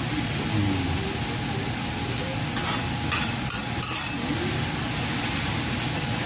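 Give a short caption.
Hiroshima-style okonomiyaki sizzling on a hot steel teppan griddle.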